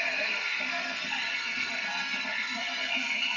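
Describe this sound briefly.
Sawmill band saw cutting lengthwise through a teak log as the carriage feeds it past the blade: a steady, fairly high-pitched sawing noise with the machine running beneath it.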